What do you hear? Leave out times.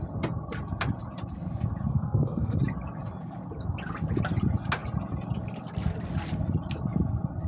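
Water sloshing and slapping against a small wooden outrigger boat, with scattered clicks and knocks as a fishing net and line are hauled in by hand.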